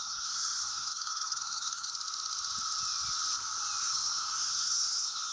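Chorus of 17-year periodical cicadas (Brood II) calling: a loud, steady, dense drone, with short calls falling in pitch every second or two.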